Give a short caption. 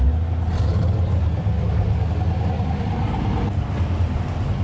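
Lifted off-road Jeep's engine revving as it drives through mud and water.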